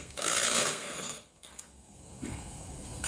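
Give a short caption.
Small loose metal parts, the axle nut, washers and impact socket, clinking and rattling as they are handled.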